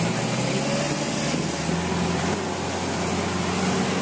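Engine of an open-sided passenger shuttle running steadily as it drives along, a constant low hum with road and wind noise.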